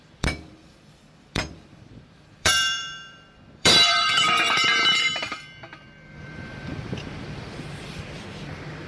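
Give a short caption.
Hammer blows on the steel sprocket of a Komatsu D37EX-22 bulldozer being knocked loose.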